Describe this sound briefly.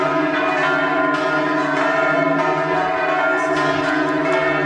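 Church bells ringing a continuous peal: strokes fall in quick succession while the ringing of earlier strokes holds underneath.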